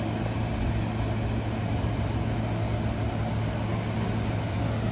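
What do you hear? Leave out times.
SEPTA Silverliner IV electric commuter train pulling into the platform and stopping, with a steady low hum from the train throughout.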